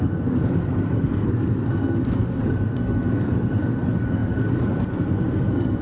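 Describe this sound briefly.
Cabin noise of a Boeing 737-700's CFM56-7B jet engines at takeoff thrust, heard inside the cabin over the wing through the takeoff roll and lift-off: a steady heavy rumble with a steady high fan whine on top.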